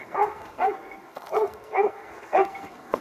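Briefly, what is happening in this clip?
Hunting dog barking repeatedly.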